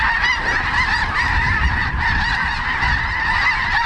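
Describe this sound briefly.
A huge flock of snow geese calling overhead: a continuous din of many overlapping high yelps and honks.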